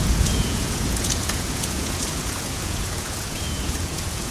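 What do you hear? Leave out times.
Rain falling steadily, an even patter with scattered single drops and a few faint short chirps, slowly fading.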